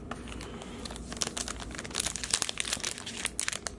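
Foil wrapper of a 2019 Panini Playoff football card pack crinkling and crackling as fingers pick at its crimped seam to tear it open. The crackles are sparse at first and come thick and fast from about a second in.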